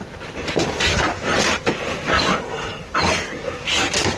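A Samoyed dog in a seizure brought on by a brain tumour, moving while held: irregular knocks, the sharpest about a second in and again near the end, over rustling.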